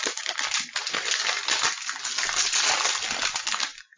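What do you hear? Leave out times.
Crinkly wrapper of a packaged caramel ring cake rustling and crackling in the hands as it is opened.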